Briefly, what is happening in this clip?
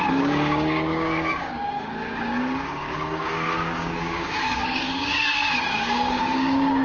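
A car doing donuts in a pit.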